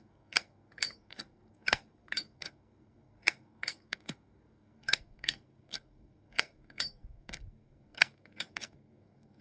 Sound effects > Other mechanisms, engines, machines
Lighter Zippo
opening and striking a classic zippo lighter
click, lighter, spark, cigarette, metallic, ignition, flame, zippo, smoking